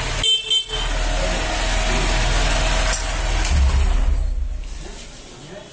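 A new Honda SP 125 motorcycle running, with its horn sounding in a long steady blast of about two and a half seconds starting about half a second in.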